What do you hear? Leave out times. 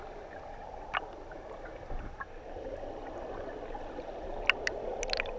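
Fast river current heard underwater: a steady, muffled rush and gurgle of water and bubbles, with scattered sharp clicks and knocks.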